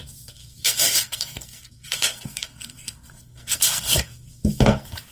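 Cardboard eyeshadow palette box being opened by hand: several short rustles and scrapes of the packaging, about a second apart.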